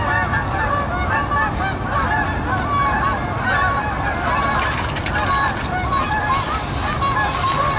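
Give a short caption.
A flock of geese honking continuously, many calls overlapping.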